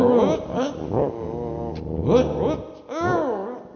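A small dog whimpering: about five short, quiet whining cries, each rising and falling in pitch.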